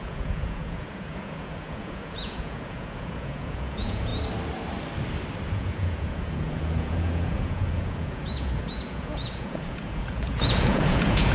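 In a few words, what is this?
bird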